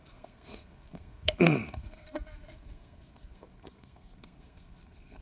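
Close-up eating sounds: scattered clicks of chewing and lip-smacking on squid and fresh vegetables. About one and a half seconds in comes one louder smack and a short falling vocal sound.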